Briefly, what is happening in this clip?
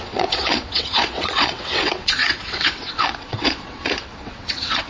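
Hard ice being bitten and chewed: a dense, irregular run of sharp crunches and cracks.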